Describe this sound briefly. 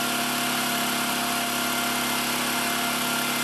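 Fire engine's motor running its pump steadily, a constant mechanical drone with several steady tones.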